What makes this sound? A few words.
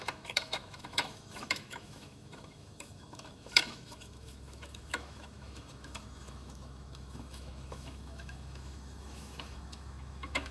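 car parts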